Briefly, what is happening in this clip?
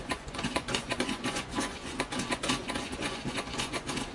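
Vintage Singer 191K sewing machine stitching a test seam through fabric.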